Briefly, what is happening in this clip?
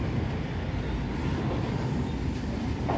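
Aerosol can of nickel spray paint hissing in a long, steady spray as it coats a rusted dog chain to refinish it.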